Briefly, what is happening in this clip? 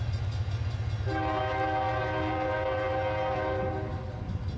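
GE AC4400CW diesel locomotive approaching, its engine a steady low rumble that grows louder as it nears.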